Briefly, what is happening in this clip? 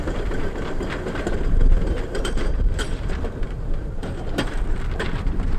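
Hi-rail pickup truck rolling along the rails.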